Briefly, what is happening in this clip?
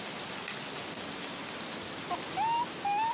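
Small wood fire crackling, with scattered sharp pops over a steady hiss.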